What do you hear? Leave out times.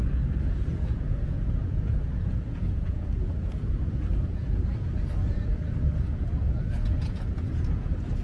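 Busy city street ambience: a steady low rumble of road traffic, with voices of passersby.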